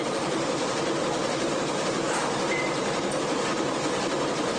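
Steady mechanical rumble of a fishing boat's engine and deck machinery running.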